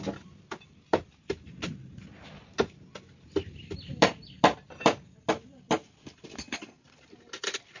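An iron crowbar knocking and prying at wooden shuttering boards on the edge of a cast concrete roof slab, as the formwork is stripped: a run of sharp, irregular knocks, a few a second, loudest about halfway through.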